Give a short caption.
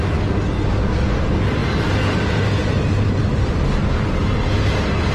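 Freight train of double-stack intermodal cars rolling past at speed: a steady, loud rumble of wheels on rail with a low hum underneath.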